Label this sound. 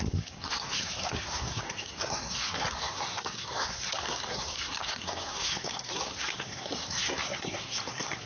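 water splashing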